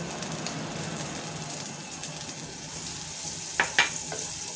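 Butter melting and sizzling with a steady hiss in a nonstick wok. A few sharp clicks in the last second and a half, from a wooden spatula knocking against the pan.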